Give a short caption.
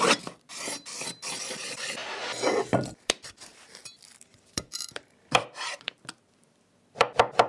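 Kitchen knife cutting and chopping food on a wooden cutting board.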